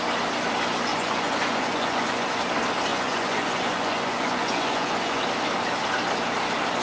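Aquarium water bubbling and splashing steadily from an airline's bubble stream and surface agitation, with a faint steady hum beneath.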